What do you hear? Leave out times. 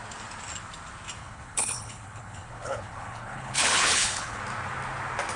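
Milling machine running with a steady low hum.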